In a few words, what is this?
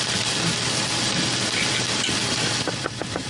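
frying pan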